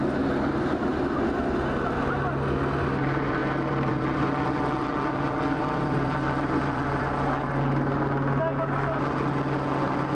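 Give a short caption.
A loud, steady engine drone with a constant low hum.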